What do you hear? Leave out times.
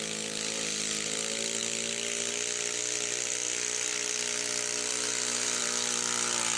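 Garden tractor engines running hard while towing a weight-transfer pulling sled. The engine pitch sags and recovers several times as the engines labour under the sled's load.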